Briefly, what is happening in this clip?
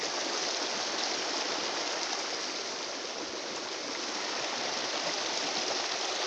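Shallow stream running over stones.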